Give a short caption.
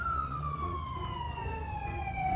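Fire engine siren wailing as the truck pulls out.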